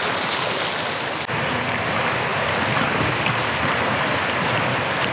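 A swimmer splashing through pool water, heard as a steady rush of water noise. The sound shifts abruptly about one and a half seconds in.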